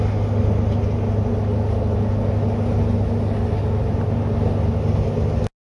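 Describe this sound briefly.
Steady road and wind noise from a pickup truck at highway speed, heard from its cab through the open back window.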